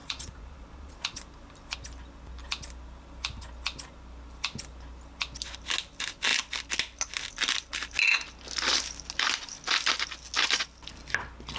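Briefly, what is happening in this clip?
Kitchen knife chopping tomato on a wooden cutting board, a fast run of taps. Later a wooden spoon stirs chopped vegetables in a glass bowl, clicking and scraping against the glass.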